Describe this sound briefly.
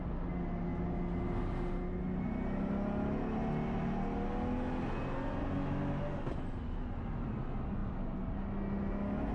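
Single-turbo, 800 hp BMW S55 inline-six race engine under hard acceleration on track. Its pitch climbs steadily through each gear.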